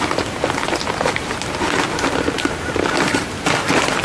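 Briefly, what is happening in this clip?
Thin plastic bag of puffed rice snacks crinkling with many light crackles as it is twisted and tied shut.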